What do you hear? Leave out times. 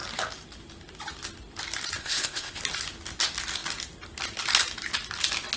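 Plastic wrap and packaging crinkling and tearing as a sealed trading-card box is cut open with a knife and its card packs are pulled out and handled, in irregular short bursts with pauses between.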